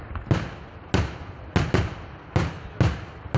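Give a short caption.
Daytime fireworks display.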